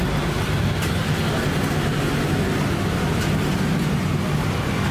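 Steady low mechanical drone of a running motor, unchanging throughout, with a few faint clicks over it.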